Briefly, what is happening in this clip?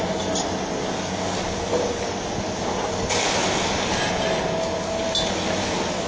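Long-reach demolition excavator running steadily as it breaks up a concrete building, with scattered cracks and clatter of breaking concrete and falling debris.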